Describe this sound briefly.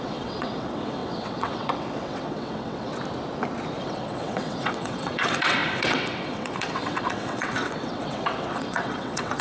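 Small clicks and knocks of hard plastic and rubber parts as gloved hands work at the port seals of a plastic intake manifold and set small parts down on the bench.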